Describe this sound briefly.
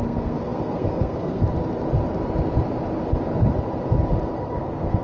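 Wind buffeting the microphone of a handlebar camera on a moving bicycle, in uneven low gusts.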